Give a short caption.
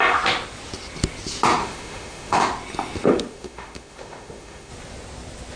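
Hand screwdriver turning screws into an IKEA Kallax laminated particleboard panel.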